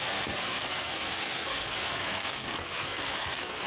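A thin plastic bag and a paper grocery bag rustling and crinkling steadily as they are handled, with a few faint ticks.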